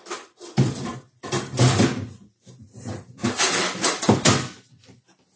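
Irregular knocks, thuds and scrapes of wooden panels and framing being handled.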